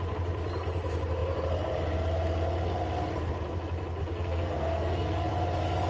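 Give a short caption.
Hero motorcycle engine running at low riding speed.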